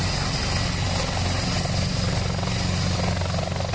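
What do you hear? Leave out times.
Helicopter in flight: the rapid, steady chop of the rotor blades over a low engine drone.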